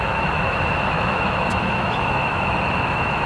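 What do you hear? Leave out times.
Airbus A320 jet on landing approach passing just overhead and moving away.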